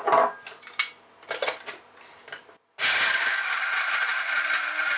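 Walnuts and almonds rattling into an electric coffee grinder and the lid clicking on, then about three seconds in the grinder's motor starts and runs steadily, chopping the nuts.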